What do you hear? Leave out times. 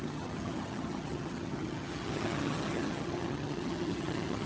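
Steady ocean surf with wind buffeting the microphone, and a faint steady hum underneath.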